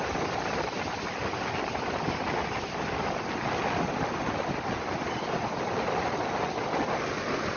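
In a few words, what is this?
ocean surf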